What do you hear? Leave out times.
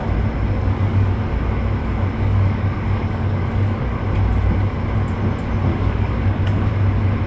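Steady train noise: a low hum under an even rumble, with a few faint clicks.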